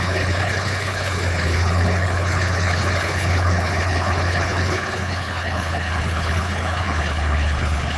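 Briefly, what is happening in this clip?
Komatsu D31P bulldozer's diesel engine running steadily with a strong low hum and small rises and dips in load.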